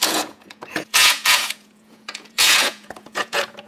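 Black plastic underbody splash shield of a 2006 Chevy Tahoe being pulled and wrestled off, scraping and rattling in three loud bursts, followed by a few short sharp clicks near the end.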